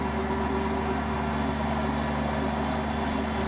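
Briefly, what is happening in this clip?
Kubota BX23S subcompact tractor's three-cylinder diesel engine running steadily at working speed, driving a Land Pride 48-inch rotary brush cutter through tall grass.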